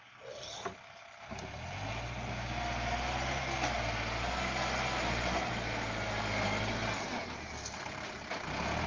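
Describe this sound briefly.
Kubota L5018 compact tractor's diesel engine running under load as it pushes and grades soil with a front blade, its pitch stepping up and down as the load changes.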